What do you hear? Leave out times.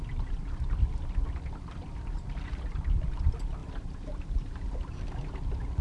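A small boat running slowly while trolling, a steady low rumble with wind buffeting the microphone. A few light clicks and knocks from rod and gear handling in the aluminium boat.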